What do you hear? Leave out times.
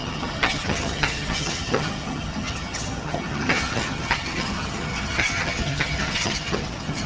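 Hitachi ALCO HBU-20 diesel-electric locomotive and its passenger train pulling into a station.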